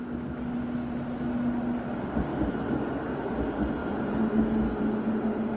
Soundscapes > Urban
voice 30-11-2025 1 tram
Rattikka, Tram, TramInTampere